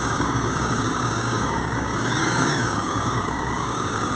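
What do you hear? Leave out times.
A Pampered Chef Flex Plus cordless food processor running on its highest setting, its coarse grating blade shredding a block of cold mozzarella.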